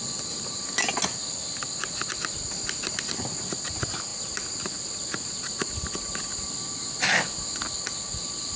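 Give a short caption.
Steady, high-pitched insect chorus, with scattered clicks and light knocks from a gasoline chainsaw's plastic cover and air filter being handled and taken off.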